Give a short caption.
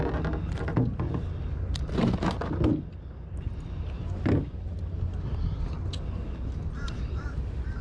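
Wind rumbling on the microphone.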